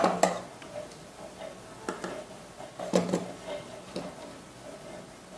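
Light clicks and knocks from fabric being shifted and folded by hand at a stopped domestic sewing machine. There are a handful of them, the clearest near the start and about three seconds in.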